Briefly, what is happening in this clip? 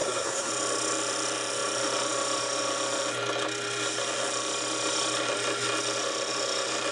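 Wood lathe motor running with a steady hum while a parting tool cuts into a spinning wooden model wheel, a continuous scraping of wood.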